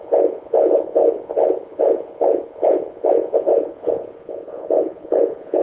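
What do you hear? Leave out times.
Fetal heartbeat picked up by a handheld fetal Doppler probe on the mother's belly.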